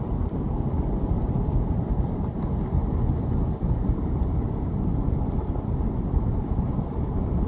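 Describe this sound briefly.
Steady low rumble of a moving car, with engine, tyre and wind noise heard from inside the vehicle as it drives along a road.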